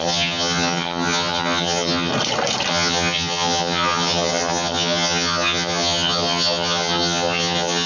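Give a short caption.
Water pouring from the inlet of a Singer fully automatic top-load washing machine into the drum, splashing steadily into the wash water over the clothes as the machine fills. A faint low hum comes and goes under the splashing.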